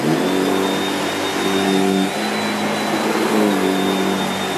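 Shark Powered Lift Away NV681UKT upright bagless vacuum cleaner running on carpet, its motor giving a steady rush with a thin high whine. A low hum glides up in pitch at the start and shifts pitch a couple of times as the floor head is worked.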